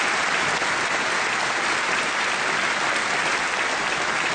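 Audience applauding steadily, a dense, even clapping from many people.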